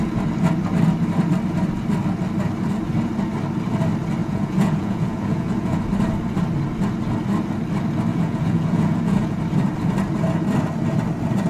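Comfort Plus three-stone table-top wet grinder running steadily. Its three stones turn in a drum that stays still, grinding soaked urad dal into batter, with a steady low motor hum.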